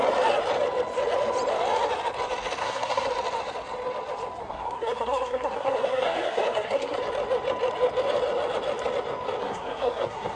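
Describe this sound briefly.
Electric motor and gear drive of a radio-controlled Toyota pickup crawler whining as it drives along a dirt trail. The whine rises and falls with the throttle and drops out briefly a couple of times.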